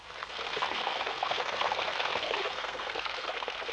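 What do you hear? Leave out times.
Small stream splashing and pouring over stones in a steady rush.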